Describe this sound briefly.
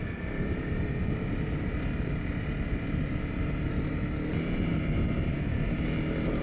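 Honda CRF250 Rally's single-cylinder four-stroke engine running as the bike rides along a dirt track, its note rising and falling with throttle changes a few times.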